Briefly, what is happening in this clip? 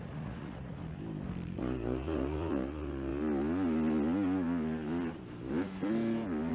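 Motocross dirt bike engine revving hard and backing off again and again through a lap, its pitch climbing and falling with each burst of throttle and gear change, with brief drops where the throttle is shut for corners.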